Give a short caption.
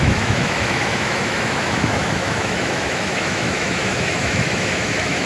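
Wind blowing across the phone's microphone during a snowfall: a steady rushing noise, heaviest at the low end.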